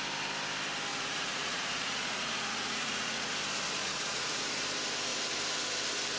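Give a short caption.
Small grain auger running steadily as shelled corn pours from a trailer into its hopper.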